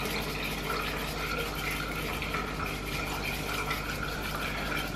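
Steady low background hum with a faint even hiss and no distinct sounds standing out.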